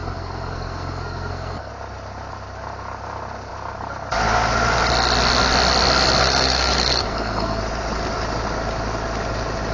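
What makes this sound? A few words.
aircraft engine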